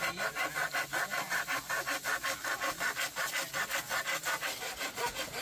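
Hand saw cutting through a bamboo pole in quick back-and-forth strokes, about four a second. The sawing stops about five seconds in.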